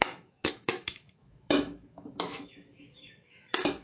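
Metal serving spoon clinking and scraping against a cooking pot and a plate while cooked rice is scooped out: a string of sharp knocks at irregular intervals, with quiet gaps between them.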